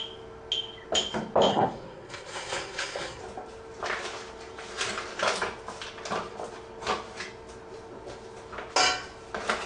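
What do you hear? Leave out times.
A spoon taps and clinks against a small glass jar and a stainless steel mixing bowl.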